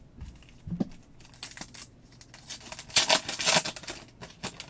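Trading cards being handled, with soft clicks as they are shuffled. About three seconds in comes a louder burst of crinkling, a card pack's foil wrapper being torn and crumpled.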